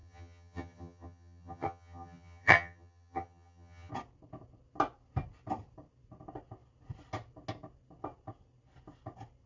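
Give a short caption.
Chef's knife cutting a block of tempeh into cubes.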